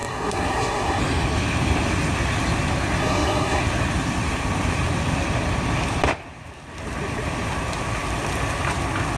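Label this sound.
gas canister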